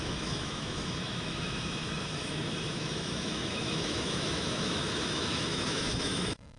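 HondaJet's twin GE Honda HF120 turbofan engines running, a steady rushing sound with a high whine on top. The sound cuts off abruptly near the end.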